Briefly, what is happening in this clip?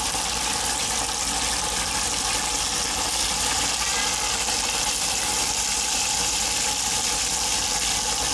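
Tilapia frying in hot oil in a pan.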